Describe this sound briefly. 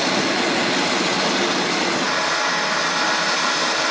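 Lockheed C-5M Super Galaxy's turbofan jet engines running steadily, a loud rush laced with steady whining tones.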